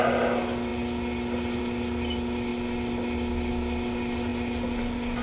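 Steady electrical mains hum from the bench power setup, a variac feeding an isolation transformer, as a vintage tube radio is brought up slowly on reduced AC voltage. A brief rustle comes at the start.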